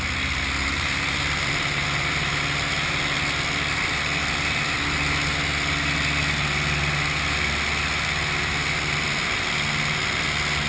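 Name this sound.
airplane engine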